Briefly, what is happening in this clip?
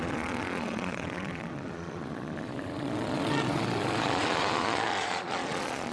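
Many cruiser motorcycles riding past in a parade.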